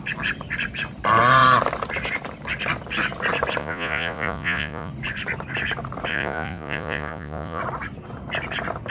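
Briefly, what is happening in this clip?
Domestic geese and ducks calling.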